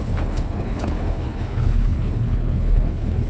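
Low, steady rumble of a moving vehicle heard from on board, with two faint clicks in the first second.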